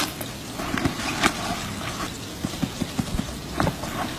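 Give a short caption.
A fabric school bag being handled and opened: brief swishes of cloth and a zip, and a few light clicks of its fittings.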